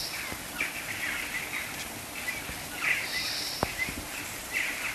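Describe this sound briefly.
Morning birdsong from several birds.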